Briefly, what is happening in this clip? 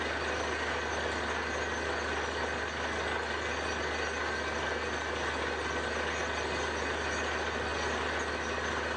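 Truck-mounted borewell drilling rig running at steady load during drilling, its diesel engine and air compressor making one loud, unchanging drone with a hiss. Water and rock cuttings are being flushed out of the bore.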